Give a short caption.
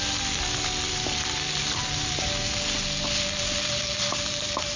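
Cubed squash frying in hot oil in a wok with sautéed onion, garlic, ginger and green chilies: a steady sizzle, with occasional sharp clicks as pieces drop in and are stirred.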